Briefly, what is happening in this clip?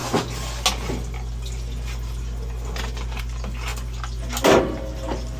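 Water dripping and trickling from a leaking boiler's piping over a steady low hum.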